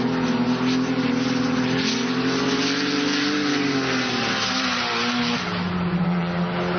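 Drift cars' engines running at high revs, the pitch swinging up and down as the cars slide, with the hiss and squeal of tyres spinning on the tarmac. Near the end the revs settle into a steadier low drone.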